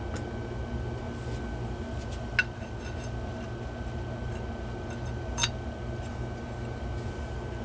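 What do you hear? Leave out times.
Small metal clicks and taps as a small fan motor and its sheet-metal mounting bracket are handled and fitted together.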